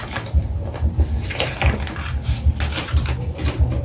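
Scissors cutting paper: a string of faint, irregular snips with paper rustling in between.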